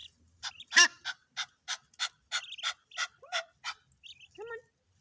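Egyptian goose calling a rapid series of about ten harsh honks, roughly three a second, with thin high peeps from its goslings near the start and in the middle.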